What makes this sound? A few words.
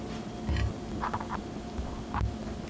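knife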